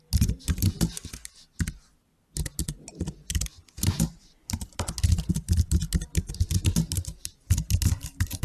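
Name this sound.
keyboard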